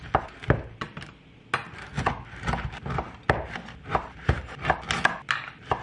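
Large kitchen knife cutting a French baguette into chunks on a wooden cutting board: repeated sharp cuts through the crust and knocks of the blade on the board, about two to three a second, with a short lull about half a second in.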